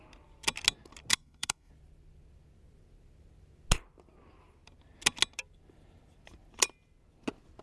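.22 LR bolt-action rifle firing two shots about four seconds apart, the first at the very start. Between and after the shots, the bolt is worked in a few quick metallic clicks.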